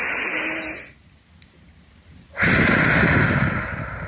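A woman breathing deeply through a seated yoga arm-raise: a breath in the first second, then a longer, louder breath from about two and a half seconds in.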